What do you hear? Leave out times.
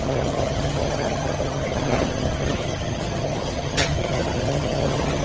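Cable car running with a steady low rumble, broken by a few sharp clicks and a couple of brief knocks.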